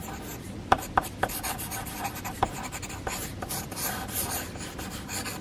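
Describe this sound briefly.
Mechanical pencil scratching on paper in quick, continuous sketching strokes.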